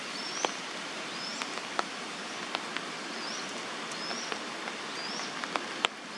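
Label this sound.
goshawk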